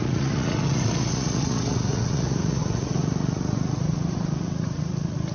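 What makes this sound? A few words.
vehicle engine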